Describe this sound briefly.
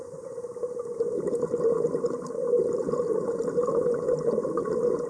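Scuba diver breathing through a regulator, heard through an underwater camera housing.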